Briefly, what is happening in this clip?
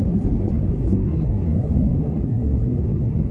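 Steady cabin noise of an Airbus A320 climbing out shortly after takeoff: an even, low rumble of the engines and airflow heard from a window seat over the wing.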